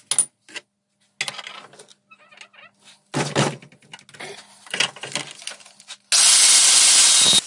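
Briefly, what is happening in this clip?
Angle grinder with a cut-off disc cutting through 10mm steel plate clamped in a vise, in several loud stretches that start and stop abruptly. Between the cuts there are sharp metal knocks and clanks.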